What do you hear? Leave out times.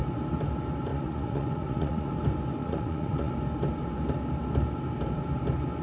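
VEVOR diesel air heater running.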